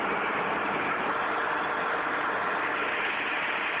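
Diesel engines of two tractors, a Swaraj 855 and a John Deere, running flat out under heavy load as they pull against each other in a tug-of-war; a loud, steady din.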